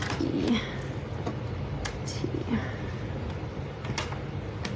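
Light clicks of thin wooden cutout letters being set down and slid into place on a tabletop, a few sharp separate ticks a second or two apart. A soft voice spells out letters partway through.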